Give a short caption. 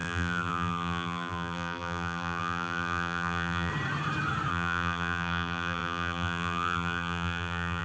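Police escort siren wailing.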